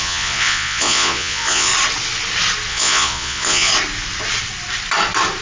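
Metal spatula scraping and turning spiced cauliflower, potato and peas around a metal kadai over steady sizzling from the frying masala. The scrapes come about once a second and quicken near the end as the mix is turned over so it doesn't stick to the bottom.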